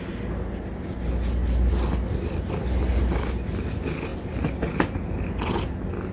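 Tortoiseshell cat purring while being petted, a low rumble that swells in stretches of about a second. A few short clicks come near the end.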